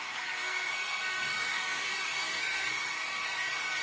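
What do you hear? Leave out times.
Electric drill with a paddle mixer running steadily in a bucket, stirring wall putty paste; the motor's whine holds on without a break and wavers slightly in pitch as the load changes.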